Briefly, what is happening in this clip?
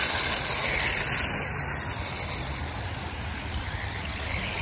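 High-pitched whine of a brushless electric motor in a Feiyue FY01 RC short course truck, converted to rear-wheel drive, rising and falling as the throttle is worked while it runs across grass.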